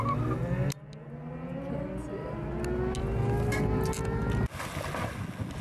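Car engine heard from inside the cabin, its note rising steadily as the car accelerates away, after a sharp click about a second in. Near the end it cuts off suddenly to a steady hiss.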